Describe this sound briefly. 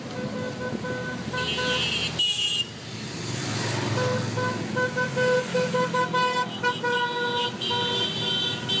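Motorcycles riding past with engines running, and a vehicle horn sounding in two long spells.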